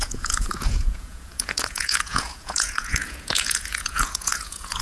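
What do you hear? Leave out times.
Close-miked chewing of Halloween jelly candies: many quick, irregular clicks and crunches of the mouth working the jelly, right at a binaural microphone.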